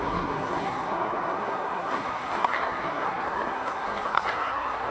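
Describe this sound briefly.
Ice hockey skates gliding and scraping on rink ice, a steady hiss, with scattered sharp clacks of sticks and puck.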